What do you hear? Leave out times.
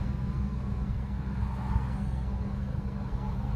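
Steady low hum of idling vehicle engines from the stopped trucks and car, heard from inside a car's cabin.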